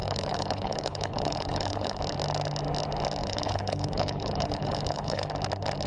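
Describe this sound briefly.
Wind rushing over a bike-mounted camera's microphone, with tyre noise from a road bicycle rolling on a tarmac lane.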